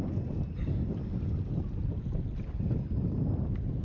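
Wind buffeting the camera's microphone over open water, a steady low rumble.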